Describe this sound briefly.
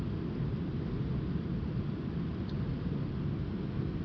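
Steady low rumbling rush of a fast river's flowing water, even and unbroken.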